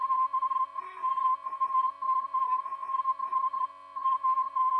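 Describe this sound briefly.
Emergency alert attention tone for a severe thunderstorm warning.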